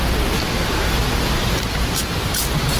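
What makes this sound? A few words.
spray bottle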